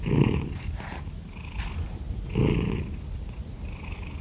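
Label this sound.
cat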